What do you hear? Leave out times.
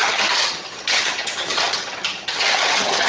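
A coffee scoop scraping ground coffee out of its bag and tapping into a coffee maker's filter basket, with the coffee bag rustling and crinkling.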